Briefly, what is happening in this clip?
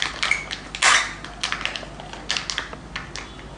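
A Kinder Joy egg being unwrapped by hand.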